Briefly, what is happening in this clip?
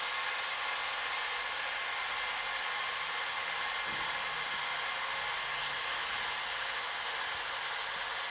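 Sky-Watcher AZ-GTi telescope mount's motors slewing at full speed in a GoTo.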